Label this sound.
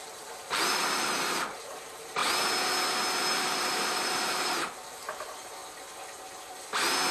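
drain jetter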